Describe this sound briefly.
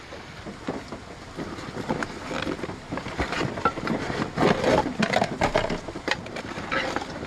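Camping gear being handled in a car.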